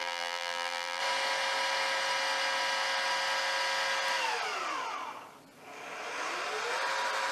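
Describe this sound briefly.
Celestron Evolution 8 telescope mount's slew motor running at speed 9.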